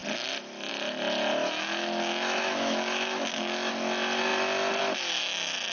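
Pickup truck engine revving hard under load, climbing in pitch about half a second in, held high for roughly three seconds, then dropping off near the end. This is a truck straining on a tow strap to pull a stuck pickup out of deep mud.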